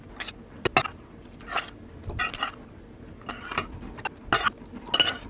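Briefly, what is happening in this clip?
Dishes and cutlery clinking and clattering.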